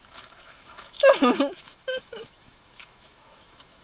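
A short, wordless vocal sound with a wavering pitch about a second in, loud against an otherwise quiet car interior, with a couple of brief softer vocal sounds just after it.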